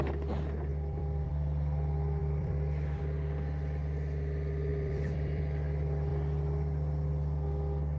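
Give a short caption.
John Deere compact excavator's diesel engine running steadily, with a higher hum that comes and goes.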